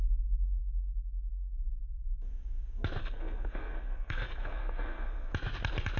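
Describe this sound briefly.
Argento Saphir category F2 fireworks battery firing.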